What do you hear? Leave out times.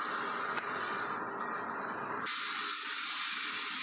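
Steady machinery noise in a wood-panel factory.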